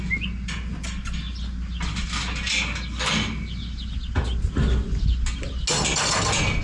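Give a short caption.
Steel cattle squeeze chute rattling and clanging with irregular metal knocks and bangs as a cow moves in it and is caught in the headgate.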